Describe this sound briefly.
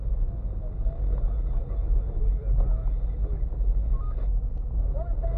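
Steady low rumble inside a car's cabin as it drives along a rough, potholed road.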